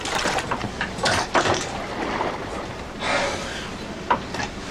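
Chum being scooped from a bucket with a ladle and slopped over the side: a few wet scrapes and splats, then a single sharp knock, over the low steady rumble of the boat's engine.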